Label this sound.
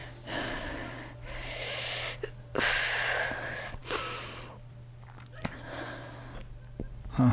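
breathing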